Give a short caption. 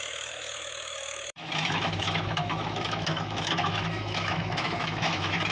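Steady engine-like motor hum of toy construction vehicles.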